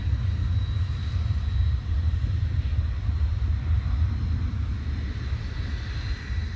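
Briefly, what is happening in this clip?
Boeing 767 jet airliner on its take-off roll at take-off thrust: a deep rumble with a steady high engine whine.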